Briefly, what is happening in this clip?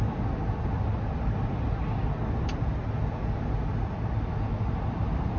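Steady low rumble inside the cabin of a 2022 Chevrolet Tahoe RST driving at cruising speed.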